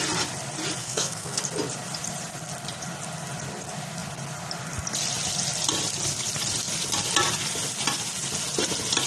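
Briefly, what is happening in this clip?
Chopped onion and garlic frying in hot oil in a large aluminium pot, a steady sizzle with occasional scrapes and knocks of stirring.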